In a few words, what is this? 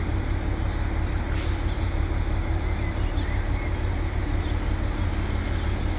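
bird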